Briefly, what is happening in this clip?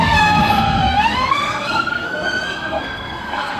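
Police car siren winding up into a slow wail, its pitch rising, falling and rising again.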